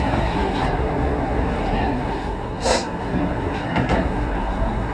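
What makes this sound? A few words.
room noise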